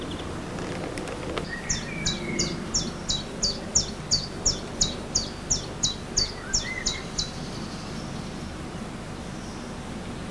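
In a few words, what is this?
bird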